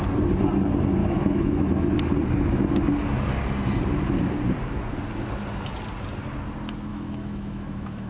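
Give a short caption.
BMW M2's N55 turbocharged straight-six with an aftermarket Akrapovic exhaust, heard from inside the cabin while driving.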